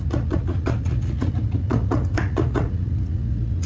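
A spoon tapping and pressing crushed speculoos biscuit crumbs into the base of a metal springform pan: quick, irregular light clicks, several a second, with a short pause near the end, over a steady low hum.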